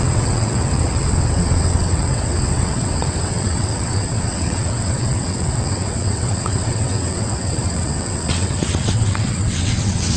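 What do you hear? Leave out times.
A steady chorus of insects trilling at a high pitch.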